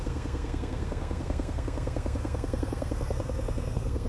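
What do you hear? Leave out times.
Heavy diesel truck engine running steadily.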